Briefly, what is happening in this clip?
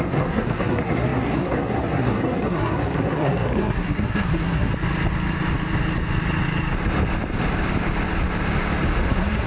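Motorcycle engine running steadily at cruising speed.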